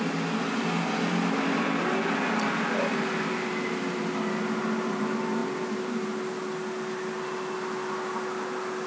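Steady hiss of room and microphone noise. A faint steady hum sets in about two and a half seconds in.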